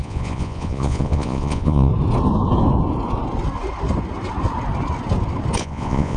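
Steady low rumble of city street traffic and road noise heard while riding an e-bike, with one sharp click about five and a half seconds in.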